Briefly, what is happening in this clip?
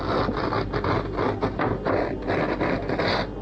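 Paper pages being ripped out of a book.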